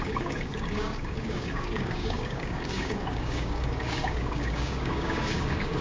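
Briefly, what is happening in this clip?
Aquarium water trickling and splashing steadily where the filter's outflow churns the surface.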